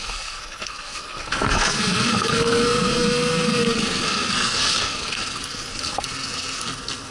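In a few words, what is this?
outboard motor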